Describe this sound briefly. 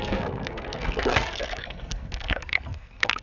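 A parasailer's splashdown heard from a body-worn action camera.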